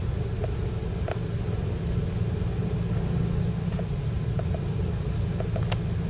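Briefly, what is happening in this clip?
Wind rumbling and buffeting on the microphone over a steady low engine hum.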